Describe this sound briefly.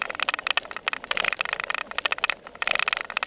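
Continuous rattling and clattering from a cyclocross bike and its seat-mounted camera jolting over bumpy grass, with indistinct voices from the surrounding riders and spectators.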